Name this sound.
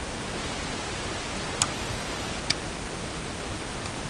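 volleyball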